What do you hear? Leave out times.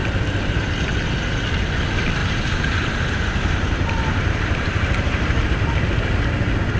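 Bajaj Pulsar motorcycle running slowly over a muddy, rutted road, its engine and road noise steady, with a few sharp knocks as it jolts over bumps.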